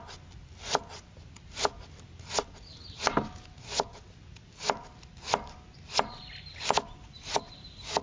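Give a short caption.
A large kitchen knife chopping on a wooden cutting board.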